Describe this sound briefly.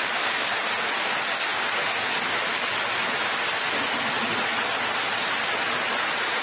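Steady rain falling on dense foliage, an even hiss of drops.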